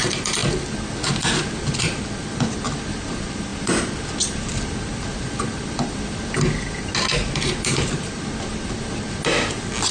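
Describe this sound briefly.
A metal pick scraping and tapping at the solder joints on the back of a circuit board while a soldering iron melts the solder, working through-hole diode leads free. The sound is irregular metallic clicks and short scrapes.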